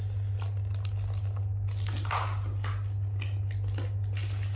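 Cardboard box of plastic zip-lock bags being opened and handled: scattered crinkling and rustling of plastic and card, with one sharper knock about two seconds in. A steady low hum runs underneath.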